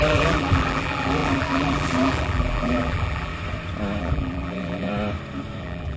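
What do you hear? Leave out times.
Two-stroke 125 cc enduro motorcycle engine (KTM 125 EXC) revving up and down over and over as the rider accelerates and shifts on a dirt trail.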